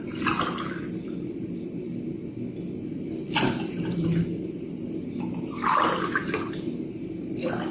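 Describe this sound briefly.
Water poured from a drinking glass into a stainless-steel pot of sugar in several short pours, each a brief splash and trickle, the water for a sugar syrup.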